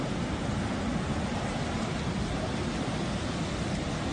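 Flash-flood torrent of muddy water rushing past: a loud, steady rush of water noise.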